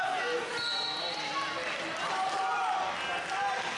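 Several voices calling out and shouting over one another in a large, echoing gym around a wrestling match. About a second in, a high steady tone sounds for roughly a second.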